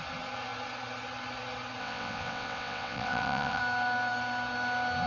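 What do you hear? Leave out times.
Benchtop CNC mill's spindle running while a 3-flute, 45° helix end mill takes a deep (1/4 inch), narrow-stepover cut in aluminium. The cutting itself is quiet under the steady spindle hum.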